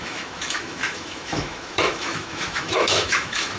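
Pigs eating from a metal feed bowl: irregular short eating sounds, with two louder sharp sounds about two seconds in and again a second later.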